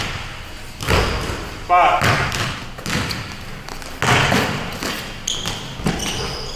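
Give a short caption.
A basketball being dribbled on an indoor gym court, with irregular bounces and short, high sneaker squeaks.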